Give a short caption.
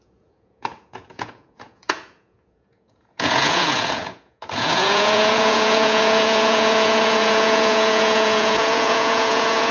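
Countertop electric blender grinding a spice paste of garlic, shallots, candlenut and shrimp paste. First come a few clicks and knocks as the plastic jar is handled and seated on the base.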